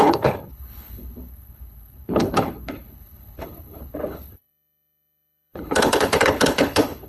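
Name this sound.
plastic toy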